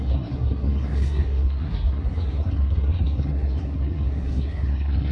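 Outdoor background: a steady low rumble with faint, short bird chirps scattered through it, several quick falling chirps coming close together near the end.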